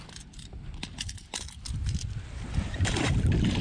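Water sloshing against a boat hull as an uneven low rumble that swells about halfway through, with a few light clicks.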